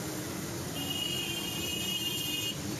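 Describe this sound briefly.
Several motorcycle engines running and revving as a group rides along, their pitch rising and falling again and again over a steady rushing noise.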